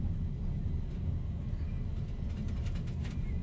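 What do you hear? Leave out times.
Low-floor tram running, heard from inside the car: a steady low rumble of motors and steel wheels on the rails, with scattered clicks and rattles.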